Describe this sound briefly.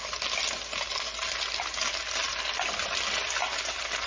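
Oil sizzling in a hot pot of pasta as sautéed vegetables are scraped into it from a plate with a wooden spatula.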